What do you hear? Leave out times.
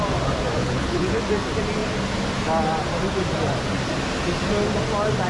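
Steady rush of water falling down Dubai Mall's multi-storey indoor waterfall, with crowd voices chattering around it.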